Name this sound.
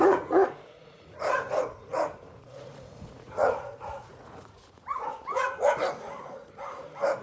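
dog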